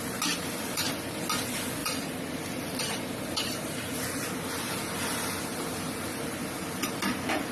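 Pechay and mushrooms sizzling steadily in a stainless steel wok as a metal spatula stirs them. The spatula clanks against the pan about twice a second at first, stops in the middle, and clanks three more times near the end.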